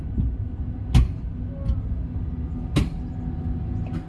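Steady low machinery hum, with two sharp knocks about a second in and three seconds in, and a fainter one near the end.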